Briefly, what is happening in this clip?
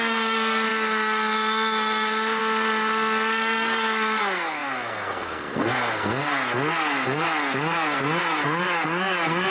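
Husqvarna 142 chainsaw's 40cc two-stroke engine being test-run: held at high revs with a few brief dips.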